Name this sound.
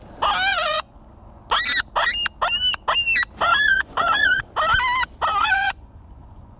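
coyote call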